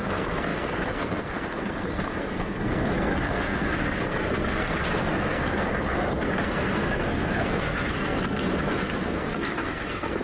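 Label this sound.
e-bike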